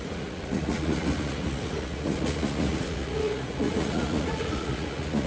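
Loaded coal hopper cars of a freight train rolling past, a steady rumble with the clickety-clack of wheels over the rail joints.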